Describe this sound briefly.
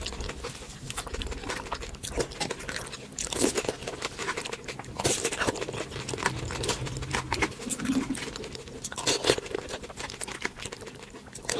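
Close-miked eating: crisp puri chaat topped with yogurt, chutney and sev being chewed and crunched with the mouth near the microphone, in irregular crackles and clicks, with the spoon scraping the plate now and then.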